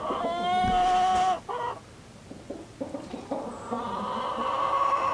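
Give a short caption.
Chickens calling: two long, drawn-out calls.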